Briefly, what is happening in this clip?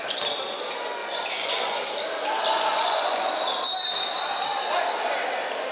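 Indoor basketball game in a large echoing gym: a basketball bouncing and players and spectators calling out.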